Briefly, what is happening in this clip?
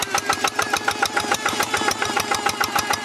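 Quick G1000 Boxer hand tractor's single-cylinder diesel engine running under load with a fast, even chugging as it works a muddy paddy.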